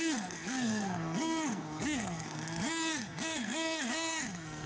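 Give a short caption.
Small RC car engine idling with a steady buzz and revving in quick, repeated throttle blips, each a sharp rise and fall in pitch.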